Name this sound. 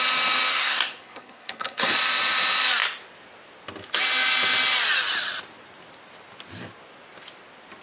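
cordless drill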